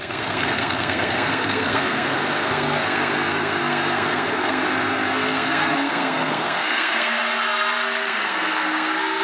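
Funny car drag-racing engines at full throttle during a run down the drag strip, loud and steady, the engine note stepping down in pitch twice near the end.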